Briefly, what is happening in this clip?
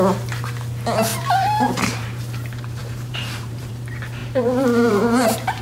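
West Highland White Terrier puppies making whiny, wavering play-growls as they wrestle.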